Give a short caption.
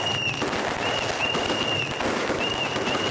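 Strings of firecrackers crackling in a dense, unbroken stream, with voices in the crowd.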